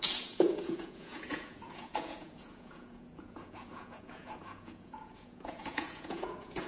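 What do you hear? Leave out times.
Plastic water reservoir of a Philips Senseo coffee machine and its parts being handled.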